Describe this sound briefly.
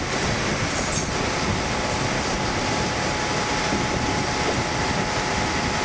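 Excursion train rolling along jointed sectional rail, heard from aboard: a steady running rumble with the clickety-clack of the wheels over the rail joints.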